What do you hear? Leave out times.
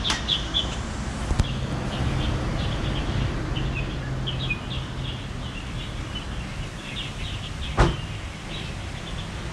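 Small birds chirping in quick, repeated calls over a steady low rumble of distant traffic, with a couple of sharp knocks.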